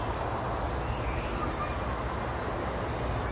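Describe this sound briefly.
Meadow nature ambience: a steady outdoor background hiss with faint, scattered bird chirps and a few brief insect trills.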